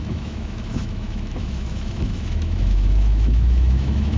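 Car engine and road rumble heard from inside the cabin, growing louder about three seconds in as the car pulls away.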